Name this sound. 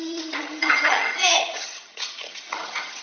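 child voice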